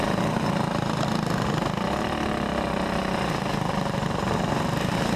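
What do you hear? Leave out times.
Racing kart's single-cylinder four-stroke clone engine running hard at racing speed, heard close up from on board, its pitch wavering only slightly as it runs through the turns.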